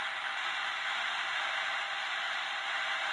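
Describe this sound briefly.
Steady hissing rush played by the sound decoder of an H0-scale Renfe 269 electric locomotive model through its small onboard speaker while the model stands still, with almost no bass.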